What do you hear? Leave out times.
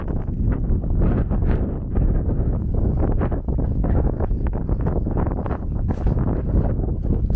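Wind buffeting the microphone: a loud, gusty low rumble with many short crackling gusts.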